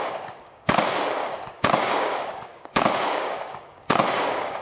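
Handgun fired in a steady string: four shots about a second apart, each trailing off in a long echo. The tail of a shot fired just before rings in at the start.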